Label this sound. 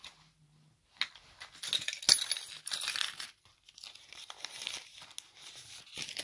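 paper wrapper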